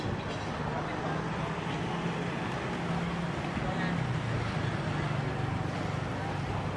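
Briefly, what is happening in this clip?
Busy street ambience: steady traffic noise with a low engine hum and background voices.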